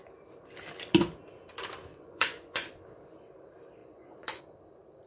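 A few sharp, scattered plastic clicks and knocks from a mains power adapter and its plug cable being handled.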